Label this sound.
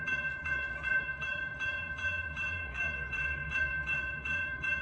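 crossing bell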